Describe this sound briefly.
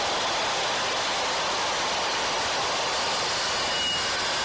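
Corded circular saw running steadily at full speed and very loud, cutting a series of shallow kerfs, about half an inch deep, across a 2x4 to form a notch.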